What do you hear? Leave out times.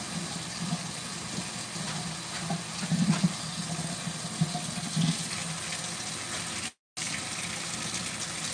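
Hot water running steadily from a kitchen tap into the sink, left on so the poured-off chorizo fat won't clog the drain.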